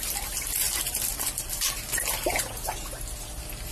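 Water dripping and splashing in a concrete lobster tank, with scattered small clicks and one louder sharp splash about one and a half seconds in.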